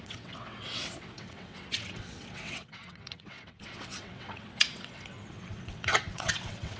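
Close-up chewing and biting into crispy fried chicken tenders: soft wet chewing with scattered sharp crunches, the loudest a little past halfway through, and a brief break near the middle.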